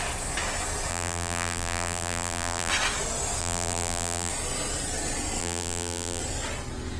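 Handheld gas torch burning with a steady hissing flame, played on the rear axle tube to heat it for a press-fit wheel bearing. The hiss drops away about six and a half seconds in.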